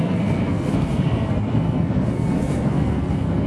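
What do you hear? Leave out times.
Steady running noise of a Tohoku Shinkansen E2 series train at speed, heard inside the passenger car: an even, deep rumble.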